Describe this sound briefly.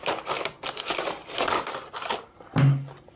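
Hard clear plastic blister packaging clicking and crackling rapidly under fingers.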